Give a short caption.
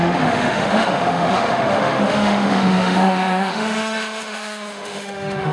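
Touring race cars' engines passing on the circuit, their notes rising and falling as they accelerate, shift and slow for the corner, one car's sound overlapping the next.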